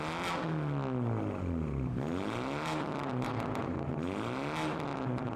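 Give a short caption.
BMW F30 328i's N20 turbocharged four-cylinder through a Fi Exhaust valvetronic catback and catless downpipes, with the exhaust valves open.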